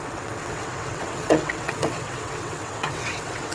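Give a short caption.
Taler pitha (palm-fruit fritters) deep-frying in hot oil, a steady sizzle, while a metal spatula knocks and scrapes against the pan several times as it turns them.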